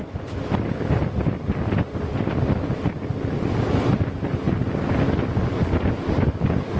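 Wind rushing and buffeting the microphone at an open window of a moving train, over the train's steady running noise.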